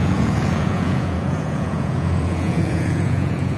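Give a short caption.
Roadside traffic: jeepneys, cars and motorcycle tricycles running and passing close by.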